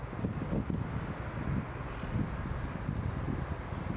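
Wind buffeting the microphone: an uneven low rumble that comes and goes in gusts.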